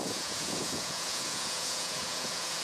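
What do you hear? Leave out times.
California Western steam locomotive No. 45 hissing steam as it moves.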